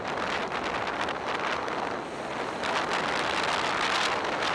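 Wind rushing over a skier's action-camera microphone, mixed with skis hissing and scraping over packed snow, loud and rising and falling in surges as the skier turns downhill.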